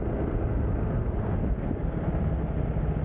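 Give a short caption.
TVS Apache RR 310 motorcycle's single-cylinder engine running at a steady cruise while being ridden, under a constant dense rush of noise. The engine's hum dips and returns a few times as the revs change a little.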